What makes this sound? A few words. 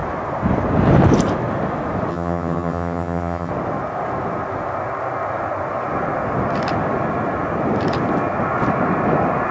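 jet airliner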